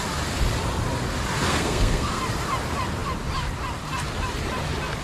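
Small waves washing on a sandy beach, with wind buffeting the microphone. About two seconds in, a run of short high chirps repeats roughly three times a second for a couple of seconds.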